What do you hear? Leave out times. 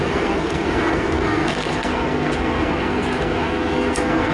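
Paper crinkling and tearing in small crackly clicks as a drip-bag coffee sachet is torn open and its paper filter unfolded and hooked onto a mug. Under it runs a steady low hum with a few held tones.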